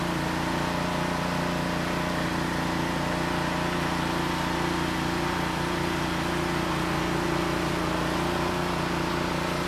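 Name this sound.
snow blower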